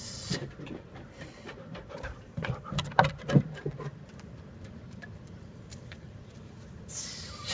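Two sharp breath exhalations of about half a second each, one just after the start and one near the end, from a woman doing kettlebell goblet squats. In between, a dog right by the microphone makes a quick run of clicks and rustles.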